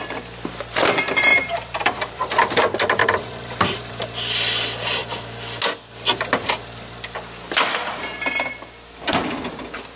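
A small refrigerator's freezer compartment being opened, rummaged in and shut: a string of clicks, knocks and rattles with a brief rustling hiss in the middle, over a steady low hum. The sharpest knock comes a little after the middle.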